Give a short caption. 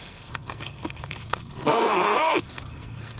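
Steps swishing through tall grass.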